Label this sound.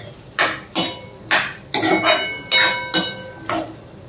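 spoon and pot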